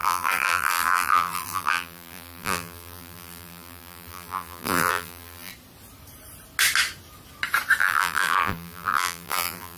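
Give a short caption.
Hard plastic toy containers being handled, clicked open and emptied into a glass dish.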